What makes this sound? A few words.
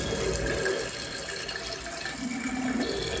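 water tap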